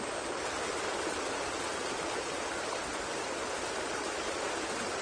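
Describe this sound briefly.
Flowing water, a steady even sound that does not change or break.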